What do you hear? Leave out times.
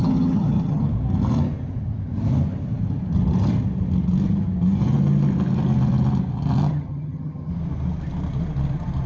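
Rally car engines running and revving as the cars drive slowly past, their pitch rising and falling, mixed with passing road traffic.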